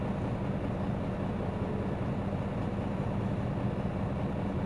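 Mercedes-Benz Citaro C2 city bus engine idling while the bus stands, a steady, even low hum.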